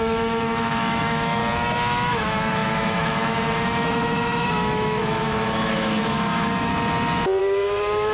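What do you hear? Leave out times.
Kawasaki ZX-6R inline-four engine running loud at high revs under full throttle, its pitch climbing slowly through long pulls with a few brief breaks at gear changes.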